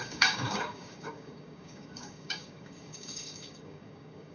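Scattered short rustles and light clicks: a cluster in the first second, then a few more around two to three and a half seconds in.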